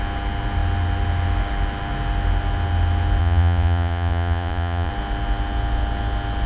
Hilbert mill, Dzierżoniów, Polen - room ambience /w electric buzzing
Dzierżoniów, Hilbert mill, former flour mill, now more of an industrial museum, ambience in a room, buzz of a fluorescent lamp
(Sony PCM D50, Primo EM172)